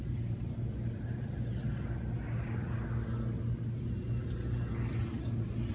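A golf club striking the ball once, a sharp click just after the start, over a steady low rumble.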